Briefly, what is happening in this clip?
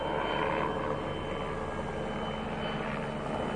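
Helicopter flying over at a distance, its rotor and engine running with a steady, even sound.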